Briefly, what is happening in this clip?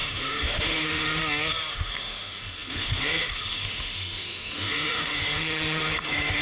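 Small two-stroke engine of a youth 50cc automatic motocross bike, revving up and down over and over as it is ridden hard around a dirt track. Sharp knocks from the bike hitting bumps cut through it again and again.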